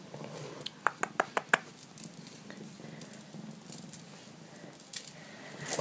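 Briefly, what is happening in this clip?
Bengal kitten purring faintly and steadily close to the microphone.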